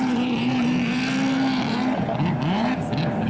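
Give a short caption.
Several racing jet skis running at high revs together, their engine whines overlapping.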